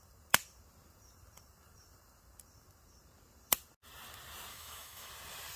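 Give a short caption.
Wood campfire crackling, with a few sharp pops from the burning wood.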